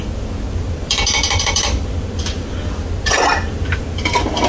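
Soft kitchen handling sounds as minced garlic is spooned from a small glass jar: a quick run of light clicks about a second in, a brief rustle a little past three seconds, and a few scattered small taps near the end.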